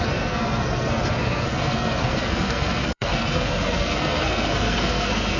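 Steady outdoor rumble of idling coach engines, with a low, even hum under a broad wash of noise. The sound cuts out for an instant about three seconds in.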